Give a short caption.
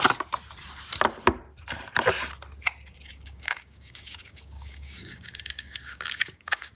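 Hands handling a cardboard phone box and its packaging: irregular rubbing, sliding and rustling of cardboard and paper, with a few sharp taps and knocks.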